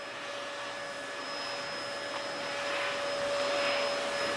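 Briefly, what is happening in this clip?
Vacuum cleaner running in the background: a steady whine held at one pitch throughout.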